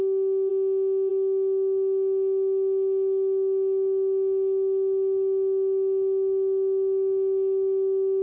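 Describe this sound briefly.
Steady reference test tone of the colour-bar leader on a videotape.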